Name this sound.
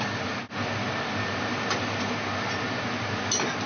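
kitchen utensils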